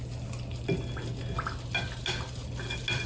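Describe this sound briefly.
Metal kitchen tongs clicking and clinking against a skillet while picking up fried tilapia fillets: a handful of sharp clicks.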